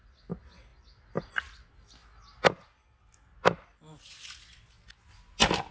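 Heavy chopping blows on wood, about seven sharp strikes at uneven intervals of roughly a second, two of them close together about a second in, and the loudest near the end.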